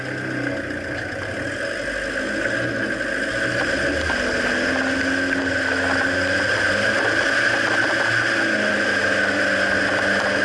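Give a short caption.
Off-road 4x4's engine running at low speed through deep mud ruts.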